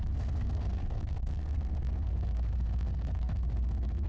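Two BNSF diesel-electric freight locomotives passing close by, their engines running with a steady, loud, deep rumble.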